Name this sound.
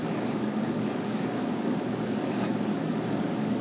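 pencil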